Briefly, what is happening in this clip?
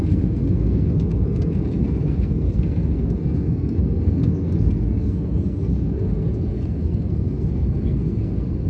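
Jet airliner landing, heard from inside the cabin.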